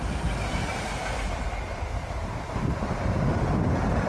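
Class 66 diesel freight locomotive passing through with a train of covered car-carrier wagons. The locomotive's engine is running and the wagon wheels rumble over the rails, growing louder about three seconds in.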